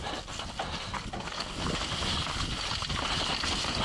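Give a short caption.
Mountain bike descending a rough dirt trail at speed.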